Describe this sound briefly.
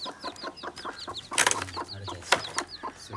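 Newly hatched chicks peeping rapidly in short falling chirps under a broody hen, with low clucks from the hen.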